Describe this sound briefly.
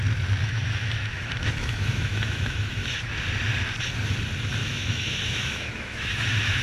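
Steady rushing wind on a helmet camera's microphone during flight under an open parachute canopy.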